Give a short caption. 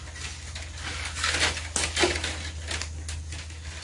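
Bamboo being split and stripped by hand into thin strips, giving irregular crackling and tearing over a steady low hum.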